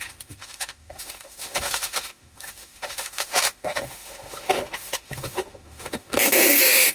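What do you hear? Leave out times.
Irregular rustling, crinkling and scraping of paper, plastic bubble wrap and cardboard as a parcel is packed.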